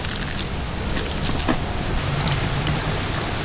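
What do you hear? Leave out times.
Wet, sticky squelching and smacking of hands rubbing thick masala paste into a whole catfish. Irregular wet clicks come over a steady hiss and a low hum.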